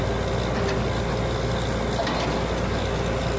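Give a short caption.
Truck-mounted borewell drilling rig running steadily.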